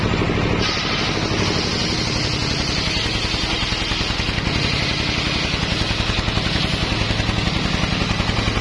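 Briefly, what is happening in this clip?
Homemade bench circular saw, belt-driven by a stationary engine: the engine runs steadily with the blade spinning free.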